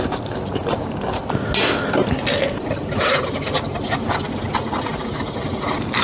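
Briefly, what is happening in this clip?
Close-miked eating: wide biangbiang noodles chewed, with sharp mouth clicks and smacks.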